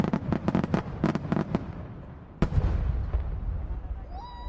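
Aerial firework shells bursting: a rapid run of crackling pops, then about halfway through one heavy boom with a low rumbling echo after it. Near the end comes a short whistle that rises and then holds its pitch.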